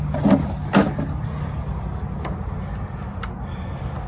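A single sharp knock about a second in, then a few faint light clicks, over a steady low hum.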